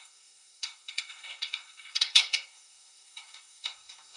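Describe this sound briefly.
Ratchet wrench clicking in several short runs of rapid ticks with pauses between strokes, as a bolt on a garden shredder's steel frame is tightened.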